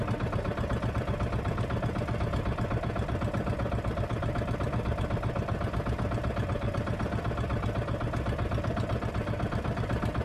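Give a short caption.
Small engine of a motorized outrigger fishing boat running steadily at an even speed, with a fast, regular firing pulse.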